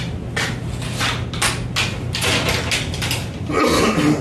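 Fishing rods knocking and clattering against each other as they are handled in a crowded rod rack: a string of light clicks and knocks, with a louder thump about four seconds in.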